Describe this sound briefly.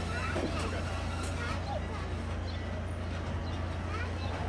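Passenger coaches of a steam-hauled excursion train rolling slowly past at close range, a steady low rumble under the sound of people talking.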